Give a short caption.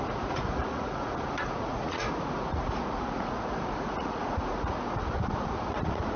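Scattered faint clicks and knocks of a 12-gauge shotgun being handled at the bench while the shooter struggles with a fired case stuck in the chamber.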